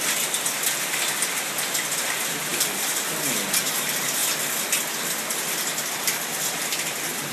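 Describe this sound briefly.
Heavy thunderstorm rain pouring and splashing onto nearby surfaces, a dense steady hiss with many sharp drop ticks.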